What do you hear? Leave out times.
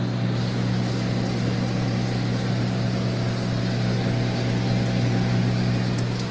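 Steady hum and even rushing of a large reef aquarium's pumps and circulating water.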